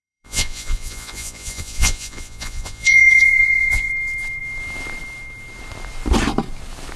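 Smartphone notification chime: a single bright ding about two and a half seconds in that rings on and fades slowly, with a few soft knocks before it. Near the end a louder short thud and rustle as the phone is picked up.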